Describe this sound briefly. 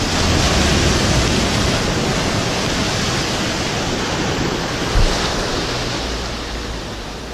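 Ocean surf breaking and washing in long swells that rise and fall, with wind buffeting the microphone.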